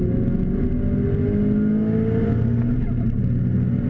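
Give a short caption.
Car engine heard from inside the cabin during hard track driving, its pitch climbing under acceleration and dropping back again and again, over steady road and wind noise.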